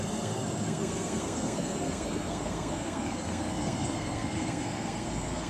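Preet 987 combine harvester running while cutting standing wheat: a steady, loud drone of engine and machinery.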